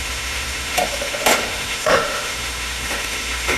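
A steady sizzle of vegetables frying in oil. Over it come a few sharp metallic knocks of a tin can against a plastic tub as canned ackee is emptied, the loudest two about a second and a half and one and a half seconds in.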